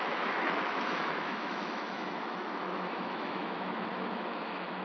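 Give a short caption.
Steady city street and traffic noise.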